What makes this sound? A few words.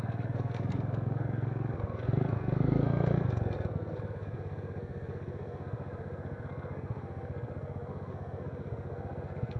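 motorcycle engine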